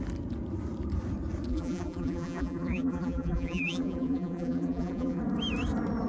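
Wind rumbling on a phone microphone during an outdoor walk. A bird gives three short, wavering chirps about two and a half, three and a half and five and a half seconds in, and a sharp low thump comes near the end.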